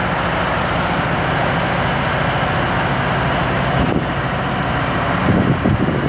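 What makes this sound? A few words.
truck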